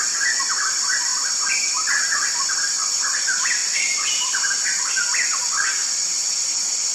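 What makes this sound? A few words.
gerygone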